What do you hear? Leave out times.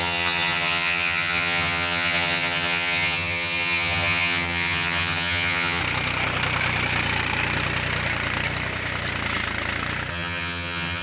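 Mahindra Yuvo tractor's diesel engine running steadily under load while pulling a tined cultivator through the soil.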